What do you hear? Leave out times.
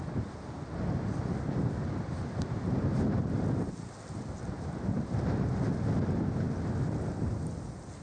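Wind buffeting the camera microphone.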